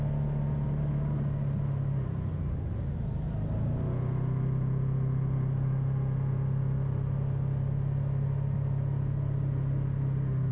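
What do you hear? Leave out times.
UTV engine running under way on a dirt track, heard from on board as a steady low drone.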